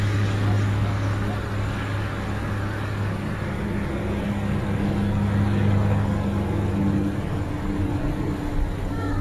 牡丹社事件紀念公園, Pingtung County - In the parking lot
In the parking lot, traffic sound, Bird cry, Dog barking, Plane flying through
Mudan Township, 199縣道